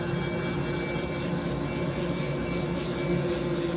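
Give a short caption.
High-speed rotary grinder with a burr grinding out the ports of a Stihl 461 chainsaw cylinder, a steady high-pitched whine over continuous rasping as the metal is cut away.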